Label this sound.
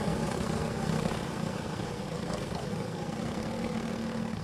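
go-kart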